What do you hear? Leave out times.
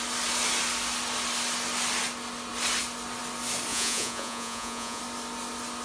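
Small electric motor-driven pump or cleaner running steadily with a hum, under a loud hiss of spray or air from the hose at an air-conditioner indoor unit being serviced.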